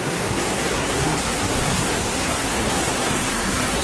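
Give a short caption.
Pacific Ocean surf breaking and washing up the beach.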